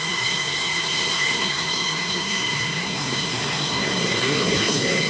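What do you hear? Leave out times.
F-15E Strike Eagle's twin jet engines at low taxi power.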